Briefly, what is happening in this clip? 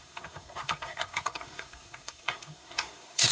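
Small clicks and taps of a screwdriver and fingers working screws and plastic and metal parts in a laptop's drive bay.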